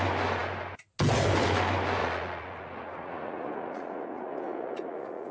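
Two loud heavy-weapon blasts, one at the very start and another about a second in, each trailing off into a long rolling rumble.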